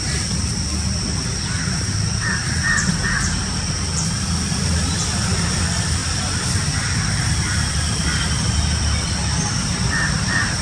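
A bird calling outdoors in short runs of harsh calls, three in quick succession about two seconds in and four more near the end, over a steady low rumble.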